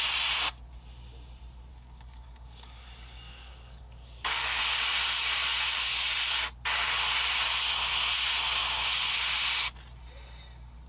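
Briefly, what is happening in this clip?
Gravity-feed airbrush spraying thin flat yellow acrylic at high pressure.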